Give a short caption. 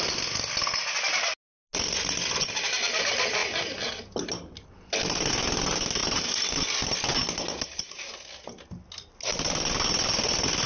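Corded electric demolition hammer chiselling into a concrete floor, running in several bursts with short stops between them.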